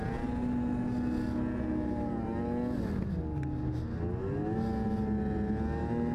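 Ski-Doo snowmobile engine running at speed under the rider, eased off about two and a half seconds in so the pitch drops, then throttled back up and held steady.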